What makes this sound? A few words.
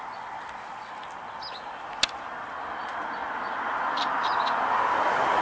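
traffic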